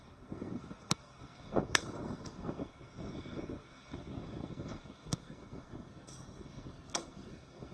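A football being kicked hard on a grass pitch: four sharp strikes, the loudest about two seconds in, the others a little before it, past the middle and near the end.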